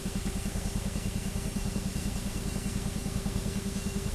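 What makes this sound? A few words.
film projector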